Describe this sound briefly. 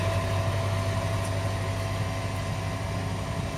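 Kubota M7171 Premium KVT tractor's 6.1-litre four-cylinder diesel engine running steadily under load while pulling a reversible plough through the soil.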